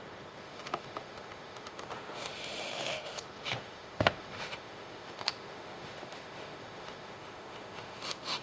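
Thin hobby-knife blade drawn along a plastic ruler, slicing through a 3 mm Depron foam sheet. A scratchy drag comes about two and a half seconds in, with scattered sharp clicks and taps.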